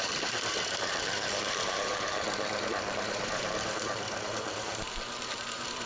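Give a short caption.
Walk-behind broadcast spreader rattling as it is pushed across a lawn, its spinner throwing out granular humate.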